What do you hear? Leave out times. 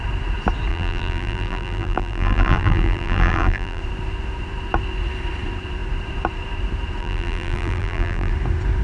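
Airflow buffeting an action camera's microphone in paragliding flight.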